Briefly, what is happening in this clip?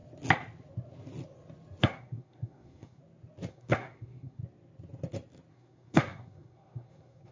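Kitchen knife cutting carrots into chunks on a wooden cutting board.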